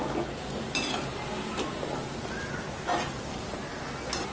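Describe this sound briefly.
Mathri slow-frying in hot oil in a steel kadai, a steady sizzle.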